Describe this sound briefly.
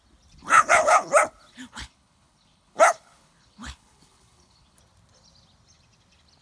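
Wolf-dog puppy barking in a few separate spells, with long quiet gaps between.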